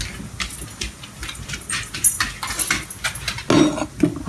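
Light jingling and faint ticks, then three loud knocks and a clatter at about a second and a half before the end as the plastic pet-food bin is opened and the metal scoop inside it rattles.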